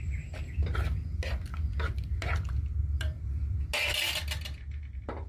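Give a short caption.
A small spoon clicking and clinking against an aluminium cooking pot as turmeric is tipped in.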